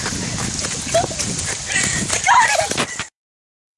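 Hurried footsteps on a leafy forest path, with rumbling noise on the microphone and short high voice calls. The sound cuts off suddenly a little past three seconds in.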